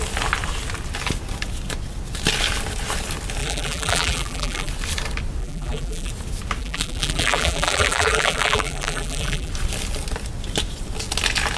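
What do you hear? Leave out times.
Blocks of gym chalk crumbled and crushed by hand.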